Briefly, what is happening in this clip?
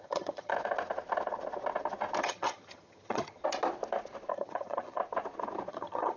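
A long screwdriver undoing screws under a dishwasher's plinth: a run of small metal clicks and scrapes, with the panel being handled.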